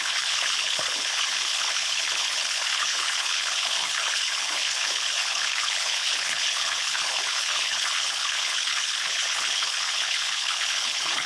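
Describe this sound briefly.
Tulingan (bullet tuna) deep-frying in hot oil in a steel wok: a steady, dense sizzle of bubbling oil.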